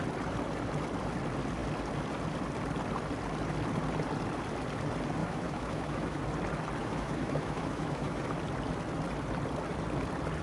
七腳川溪, Ji'an Township - The sound of water streams
The sound of water streams, The weather is very hot
Zoom H2n MS+ XY
Ji-an Township, 慶豐十一街294巷16號